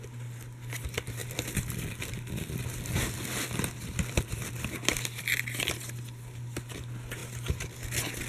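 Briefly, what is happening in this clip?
Packaging crinkling and crackling irregularly as a cosmetic is unwrapped by hand.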